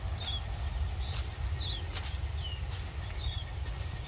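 Birds calling in riverside bush: short high chirps, several sliding down in pitch, come every half second or so over a steady low rumble.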